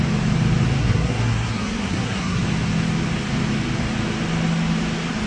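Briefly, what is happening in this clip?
Steady hum and hiss of a running electric shop fan.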